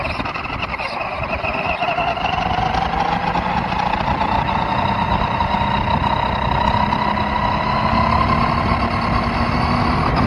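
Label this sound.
RC car engine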